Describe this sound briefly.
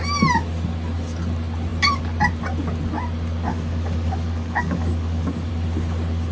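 Young puppies growling and squealing as they wrestle.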